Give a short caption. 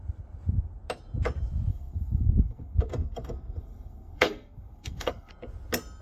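Irregular metallic clicks, knocks and clinks of steel parts being fitted into a Bosch GTS 635-216 table saw's blade opening, some ringing briefly.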